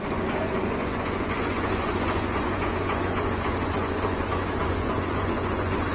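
Diesel tractor engines running steadily with a low, even hum, a Swaraj 855 and a second tractor chained together for a tochan tug-of-war pull.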